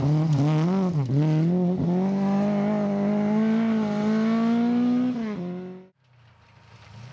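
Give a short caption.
Lada rally car's four-cylinder engine revving hard.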